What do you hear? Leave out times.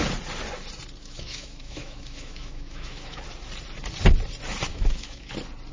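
Reflective bubble-foil window shades rustling and crinkling as they are handled and pressed into place over a car's windows from inside.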